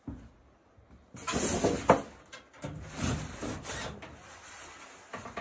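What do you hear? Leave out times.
Handling noise.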